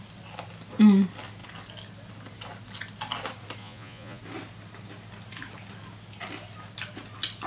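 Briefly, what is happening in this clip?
Close-up mouth sounds of biting and chewing breaded fried chicken tenders: irregular short crunchy, wet clicks.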